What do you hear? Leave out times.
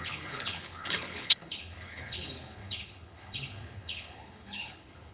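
Birds chirping in the background.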